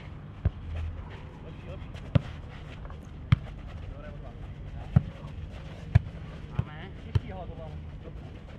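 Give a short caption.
Nohejbal (futnet) ball being kicked, headed and bouncing on a clay court.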